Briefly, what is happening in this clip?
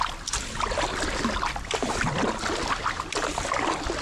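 Sea kayak being paddled at a steady pace: paddle blades dipping and splashing in irregular strokes, over water rushing along the hull.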